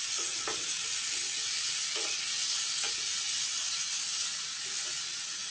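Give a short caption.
Chopped tomatoes sizzling as they go into a hot oiled frying pan.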